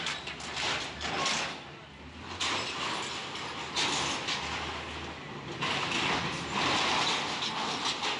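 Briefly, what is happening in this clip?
Doosan wheeled excavator's diesel engine running under load while its bucket tears down a marquee, with repeated surges of scraping and crunching from the collapsing metal frame and sheeting.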